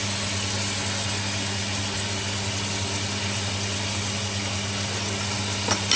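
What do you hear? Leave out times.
Monkfish pieces sizzling as they brown in olive oil and butter in a stainless steel frying pan.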